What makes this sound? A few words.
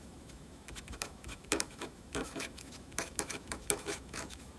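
pen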